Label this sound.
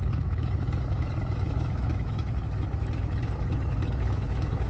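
aircraft engine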